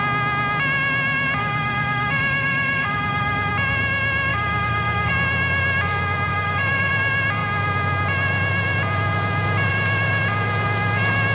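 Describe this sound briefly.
Emergency vehicle's two-tone siren, alternating between a high and a low pitch.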